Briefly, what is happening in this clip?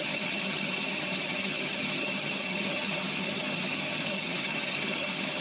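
Steady whirring hiss with a few faint steady hum tones underneath.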